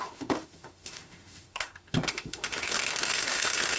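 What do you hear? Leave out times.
Dice rattling inside a clear plastic domed dice shaker: a few scattered clicks first.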